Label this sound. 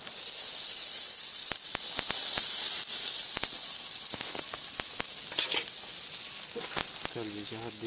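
grilling fish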